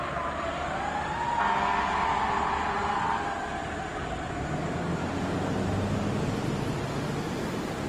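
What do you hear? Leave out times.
Fire engine siren wailing.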